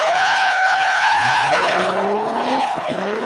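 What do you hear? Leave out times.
Drift cars sliding round the track: engines revving up and down again and again as the throttle is worked through the slides, with tyres squealing.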